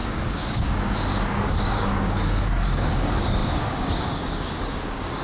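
Outdoor ambience: a low rumble that swells about halfway through and then fades, under a high chirping call repeated about twice a second.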